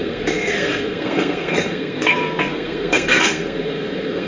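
Metal spatula scraping and clinking against a steel kadhai while cashews are stirred during dry roasting, in scattered strokes over a steady low hiss. The scrapes come thickest about three seconds in.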